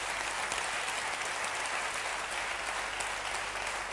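A large auditorium audience applauding, a dense steady clatter of many hands clapping.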